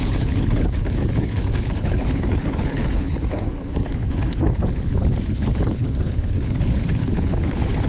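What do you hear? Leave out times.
Mountain bike descending a rough dirt trail at speed: tyres running over the ground, with the chain and frame clattering in quick knocks, under wind buffeting the camera microphone.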